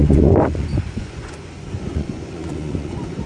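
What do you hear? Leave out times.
Small engine of a ride-on utility vehicle running steadily as it drives off down a gravel lane.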